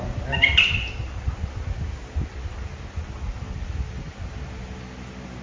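Baby macaque giving one short squeal that rises steeply in pitch, about half a second in. Low rumble and soft knocks run underneath.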